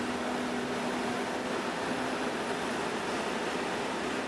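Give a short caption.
Forestry harvester at work.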